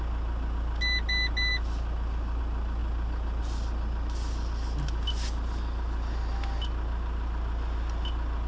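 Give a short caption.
Fiat Doblo's 1.9 JTD Multijet turbodiesel idling with a steady low hum, heard from inside the cabin.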